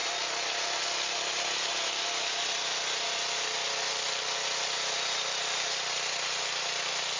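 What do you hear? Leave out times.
Small single-cylinder air-cooled petrol engine of a walk-behind rotovator running steadily as its tines dig through soil.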